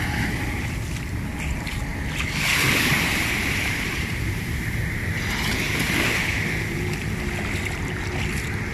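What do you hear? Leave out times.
Small waves washing up on a sandy beach.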